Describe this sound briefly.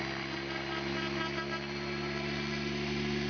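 Kasama Srimok 90 electric RC helicopter, 12-cell brushless, running: a steady rotor hum with a high motor whine.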